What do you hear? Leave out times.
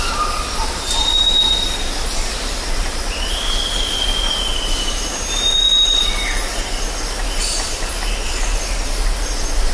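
Forest ambience of several birds calling.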